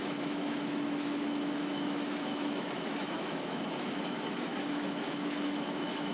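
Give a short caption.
Cotton waste recycling machinery running: belt-driven electric-motor blowers and roller processing machines making a loud, steady mechanical noise with a constant hum.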